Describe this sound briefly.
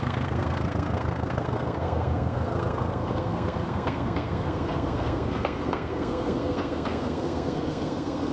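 Class 205 'Thumper' diesel-electric multiple unit's English Electric four-cylinder diesel engine running with a deep, pulsing beat.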